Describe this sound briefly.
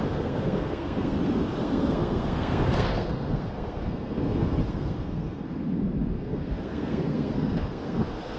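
Whitewater rapids rushing and splashing around a kayak, with wind buffeting the microphone.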